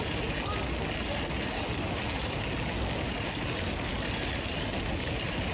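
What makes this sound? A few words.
bicycle ride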